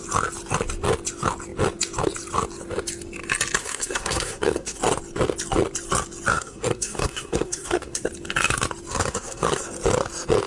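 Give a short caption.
Thin sheets of clear ice being bitten and chewed.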